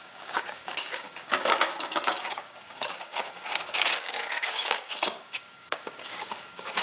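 Hands handling an open cardboard box and its packaging: irregular rubbing, scraping and rustling, with a few sharp clicks and knocks as parts are taken out.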